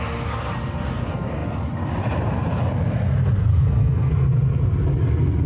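Jet airplane passing, its engine noise swelling to a peak about three and a half seconds in and then easing slightly.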